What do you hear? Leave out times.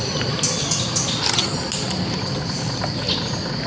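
Insects trilling steadily at a high pitch.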